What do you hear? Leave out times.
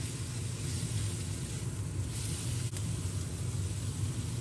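Sliced meat and carrots sizzling as they are stir-fried, with a spatula stirring and scraping the pans and a steady low hum underneath.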